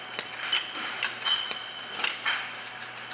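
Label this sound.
glass bottles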